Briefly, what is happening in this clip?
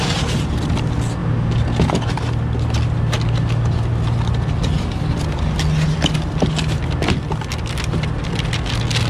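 Steady low hum of rooftop HVAC equipment running. Over it, a cardboard box is cut open and its packing handled.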